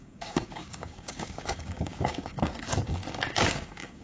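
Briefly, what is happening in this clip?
A clear plastic blister pack being cut and prised open and pulled apart from its card backing: irregular crackles, clicks and tearing of stiff plastic.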